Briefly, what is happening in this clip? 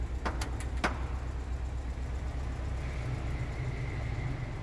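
Volkswagen Type 2 Bus engine idling steadily, a low even rumble.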